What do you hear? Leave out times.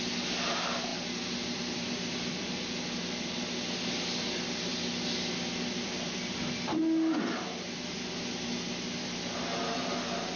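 CNC tool and cutter grinder running its probing cycle on a carbide drill: a steady machine hum and hiss.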